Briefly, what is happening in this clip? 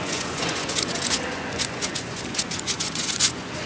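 A MoYu AoShi WRM 6x6 speedcube being turned fast, giving a quick, irregular run of plastic clicks and clacks, over a steady low hum in the background.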